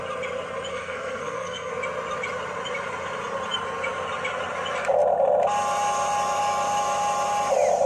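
A Huina 1569 RC bulldozer's small electric motor runs for about three seconds, starting about five seconds in. It gives a short gritty burst, then a steady whine, then another gritty burst as it stops, over a steady low hiss.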